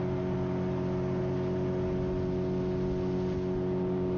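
Small boat's outboard motor running at a steady high speed, its drone unchanging, with wind and water rushing loudly over it. The sound cuts off abruptly near the end.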